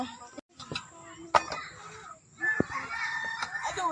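Chickens clucking and calling, with a held high call in the last second or so, mixed with people's voices and a few sharp clicks.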